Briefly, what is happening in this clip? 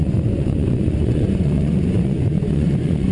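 Several motorcycle engines idling and ticking over at walking pace in a slow-moving group, with a steady low rumble.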